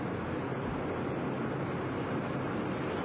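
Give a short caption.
Very heavy rain pouring down in a steady, unbroken rush, with wind buffeting the microphone.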